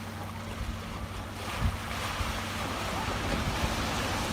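Small waves washing onto a sandy beach, with wind on the microphone; the wash grows louder about two seconds in. A faint steady low hum runs underneath.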